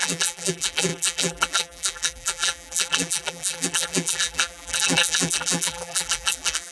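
Ratchet socket wrench clicking rapidly as it tightens the top mounting bolt of a steering-column electric power steering motor. The clicks come in two runs with a short pause about two-thirds through, then stop shortly before the end.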